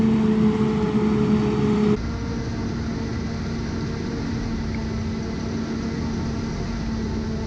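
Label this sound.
machine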